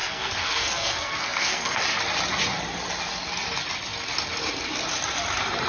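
Small battery-powered toy remote-control truck driving across a tiled floor, over a steady hiss of outdoor background noise, with a sharp click about two seconds in.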